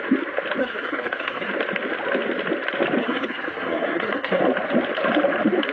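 Underwater reef ambience picked up by the camera's own microphone: a muffled, dense, irregular crackle of small clicks and pops with some watery noise.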